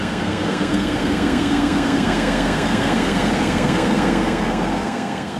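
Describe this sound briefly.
Steam-hauled passenger train passing, its coaches rolling by with a steady noise that builds slightly.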